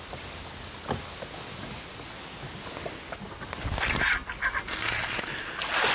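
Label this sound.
fish splash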